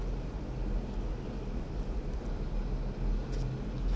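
Steady low background rumble with a faint hum, with no distinct event.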